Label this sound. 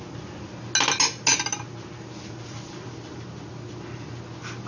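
spoon and glass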